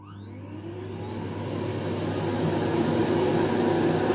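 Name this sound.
vacuum cleaner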